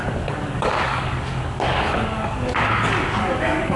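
A few faint thuds and knocks echoing in a large indoor hall, over low room noise.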